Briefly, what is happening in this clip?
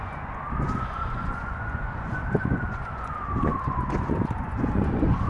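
Ambulance siren in a slow wail.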